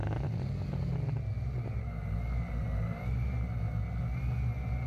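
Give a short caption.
Electric motors and propellers of a 450-size quadcopter, heard from a camera on its frame.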